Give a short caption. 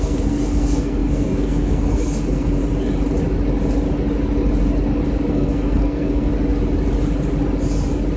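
Cabin sound of a 2002 Orion VII CNG transit bus standing with its engine running: a steady engine drone with a constant hum over a low rumble, even in loudness throughout.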